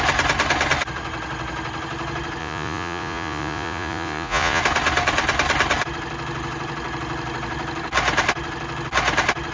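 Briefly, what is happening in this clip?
Kenmore Ultra-Stitch 6 sewing machine running, its motor and needle mechanism making a fast, even clatter. It goes in louder stretches and quieter steady stretches.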